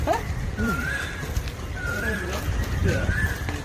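A bird repeating a short whistled note about once a second, each note lifting and then dropping back. Low murmured voices and a low rumble lie underneath.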